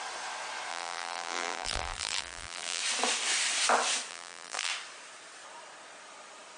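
Two sharp clacks about one and a half seconds in, then a yoga mat being unrolled on the floor: a rustle and two flat slaps as it lands.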